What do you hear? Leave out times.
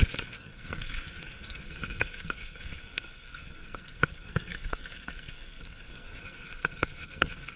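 Mountain bike ridden fast down a dirt trail, heard from a camera on the bike: continuous rolling and wind noise, a steady high buzz, and frequent rattles and knocks as the bike hits bumps.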